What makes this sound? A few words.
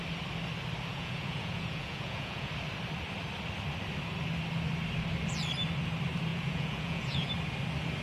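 jet airliner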